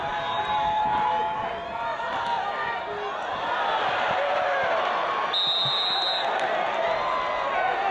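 Football stadium crowd: many voices shouting and cheering together, swelling around the middle. A high, steady whistle blast lasting about a second sounds a little after the middle.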